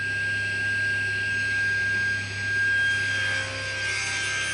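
Table saw running at speed, a steady high-pitched whine over a low motor hum. It turns noisier and rougher near the end.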